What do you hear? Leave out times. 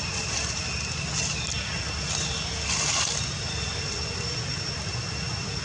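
Steady low outdoor rumble with two faint, thin high tones held throughout.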